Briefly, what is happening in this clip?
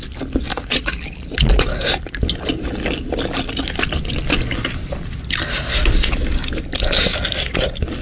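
Wooden spoon stirring and scooping through a bowl of chilli broth with meatballs and beef tendon: liquid sloshing and dripping, the spoon scraping and clicking against the bowl.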